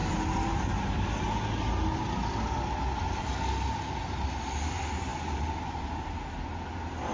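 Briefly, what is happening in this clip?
Tram pulling away and running on street track: the electric traction motors' whine rises in pitch as it speeds up, over a steady rumble of wheels on the rails.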